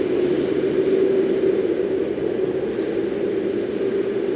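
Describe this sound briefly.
Low engine drone of passing heavy road traffic.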